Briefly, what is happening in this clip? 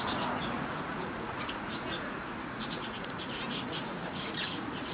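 Mixed small aviary birds (canaries, lovebirds, parakeets, zebra finches) giving short, high chirps and squawks in scattered clusters.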